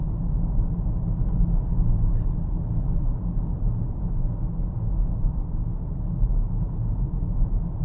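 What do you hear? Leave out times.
Car driving at a steady pace: a constant low rumble of road and engine noise.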